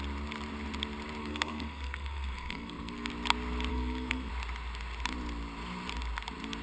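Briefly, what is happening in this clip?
300 cc two-stroke enduro dirt bike engine running on and off the throttle, its pitch dipping and climbing again several times, with scattered sharp clicks.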